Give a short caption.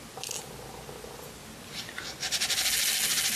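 Square resin diamond-painting drills rattling in a plastic tray as it is shaken to line them up in the grooves.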